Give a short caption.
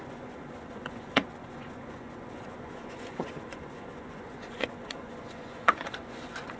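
Hands handling paper on a tabletop: a scatter of light taps and clicks.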